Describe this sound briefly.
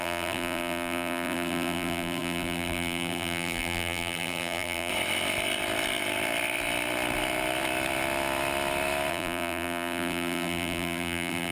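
Dirt bike engine racing around a flat-track oval, close to the microphone.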